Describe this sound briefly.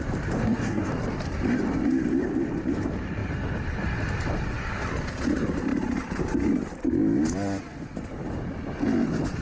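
Husqvarna enduro dirt bike's engine running on a rocky trail.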